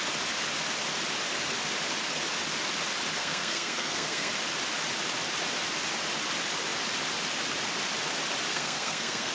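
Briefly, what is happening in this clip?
A waterfall and the stream below it running: a steady, even, hissing rush of water that does not change.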